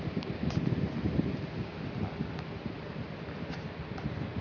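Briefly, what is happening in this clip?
Electric box fan running with a steady whoosh, with a few faint clicks over it.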